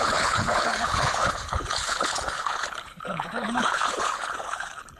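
Shallow muddy swamp water splashing and sloshing irregularly as a person wades through it and gropes in the mud with his hands, feeling for fish.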